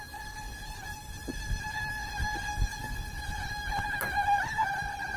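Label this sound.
buzzing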